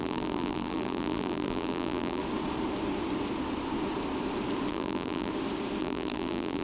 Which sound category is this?
Soundscapes > Nature